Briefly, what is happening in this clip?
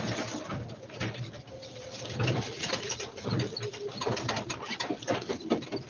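Passenger's-eye ride noise inside a moving rickshaw: the body and canopy frame rattling and knocking over the road, with a low rumble underneath.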